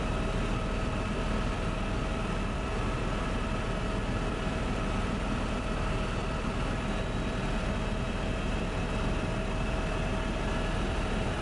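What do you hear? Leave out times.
Helicopter in cruise flight heard from inside the cabin: a loud, steady drone of engine and rotor with a constant whine over it.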